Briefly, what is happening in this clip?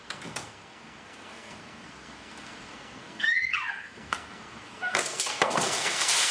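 Rubber straps that hold a wooden frame together, strained by hand.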